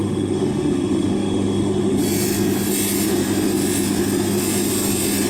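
Bench polishing motor running with a steady hum, its cloth mop spinning, while a watch case is pressed against the mop for a hissing rub that grows stronger from about two seconds in. The sound cuts off suddenly near the end.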